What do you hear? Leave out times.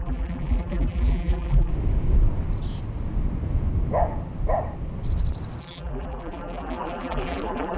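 Wild birds chirping.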